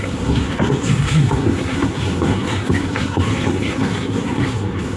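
Wooden chopsticks stirring a wet paste of minced fish and tofu in a stainless steel bowl: a soft wet churning with irregular light taps of the chopsticks against the bowl.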